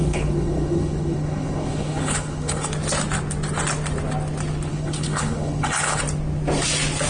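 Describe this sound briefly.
Metal spoon spreading ketchup over a paratha on a plate.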